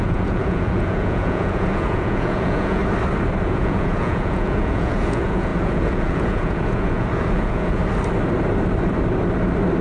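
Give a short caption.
Steady road, tyre and engine noise of a car driving, heard from inside the cabin.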